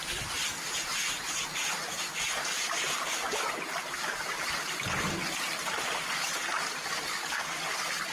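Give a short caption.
Scrubbing of a bathing Asian elephant's hide in shallow water: many rough rubbing strokes, with water splashing and trickling around it.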